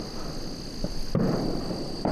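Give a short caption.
Shotgun shots going off from duck hunters around the marsh at the opening of shooting light: about ten sharp reports at uneven gaps, over a steady high drone of insects.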